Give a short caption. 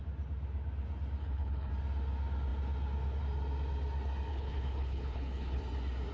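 Union Pacific freight train passing.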